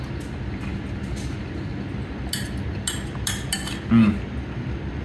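Metal spoon clinking against a ceramic bowl while scooping food, a run of sharp clinks from about two and a half to four seconds in and one more near the end, over a low steady room hum.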